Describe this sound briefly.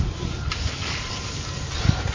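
Scattered metal clicks and clanks of a 10 mm deep socket wrench working loose the mounting nuts of a car's ECU box.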